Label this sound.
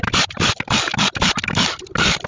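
screwdriver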